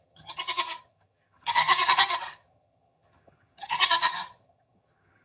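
Nigerian Dwarf goat bleating three times, loud, high, quavering calls, the middle one the longest.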